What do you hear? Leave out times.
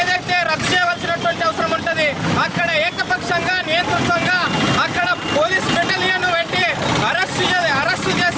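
A man speaking loudly and without pause in Telugu, giving a protest speech in a raised voice.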